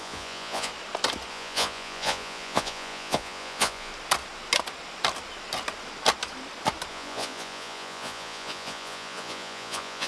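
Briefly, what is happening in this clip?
Garden hoes chopping into loose soil.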